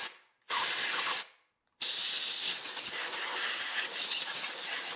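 Compressed-air blow gun hissing as it blows out freshly tapped exhaust bolt holes, clearing chips and cutting oil from the new threads: a short puff, a burst of under a second, then a long steady blast from about two seconds in.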